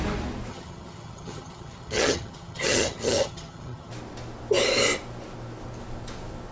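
A woman crying with her face in her hands: four short, sharp sobbing breaths between about two and five seconds in, over a low steady hum. The sound cuts off near the end.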